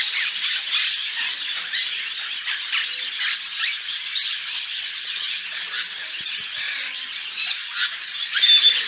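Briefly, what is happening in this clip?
A dense, continuous chorus of many caged birds chirping and squawking at once.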